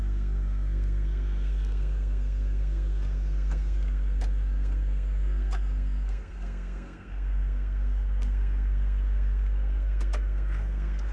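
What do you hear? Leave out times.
Keys jangling and clicks in the cab.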